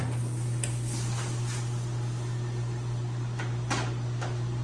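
Light clicks and knocks of dishes and utensils handled on a stainless steel kitchen counter, about five, over a steady low hum.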